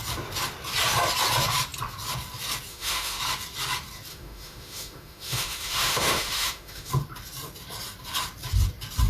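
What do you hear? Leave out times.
A paintbrush being rubbed and wiped to clean the paint off it.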